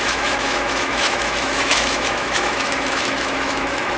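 Steady background room hum with scattered light clicks and taps from puppies moving about and playing with toys on a towel over a hard floor; the sharpest tap falls just before the middle.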